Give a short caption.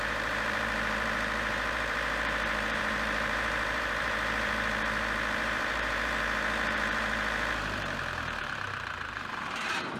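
Large Broadcrown diesel generator set starting and running at a steady speed.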